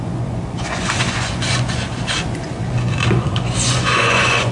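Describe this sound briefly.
A plastic spoon scraping and tapping in a styrofoam takeout container of fried rice.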